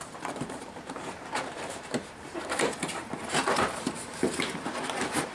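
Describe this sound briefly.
A large cardboard train-set box being handled and opened: a few taps and knocks against the cardboard.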